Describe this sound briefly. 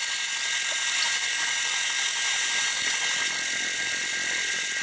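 Metal lathe turning a large steel shaft, the tool cutting with a steady high hiss.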